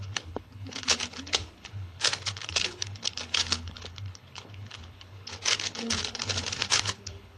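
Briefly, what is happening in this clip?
Stickerless plastic 3x3 puzzle cube being turned quickly by hand.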